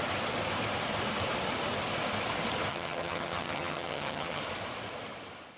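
Steady rushing of a mountain stream, fading out about five seconds in.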